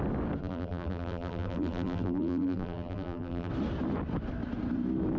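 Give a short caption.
Sherco enduro dirt bike engine running on a slow single-track ride, its revs rising and falling as the throttle is worked.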